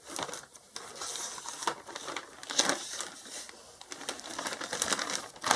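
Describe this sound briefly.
Plastic shipping bag crinkling and rustling in irregular bursts as it is handled and pulled open.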